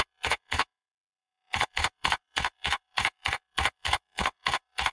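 Keystroke clicks of typing at a computer keyboard: evenly spaced, near-identical clicks at about three a second, with a pause of about a second shortly after the start.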